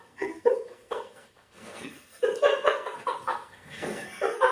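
Laughter: several bursts of a person laughing, with a lull about one and a half seconds in.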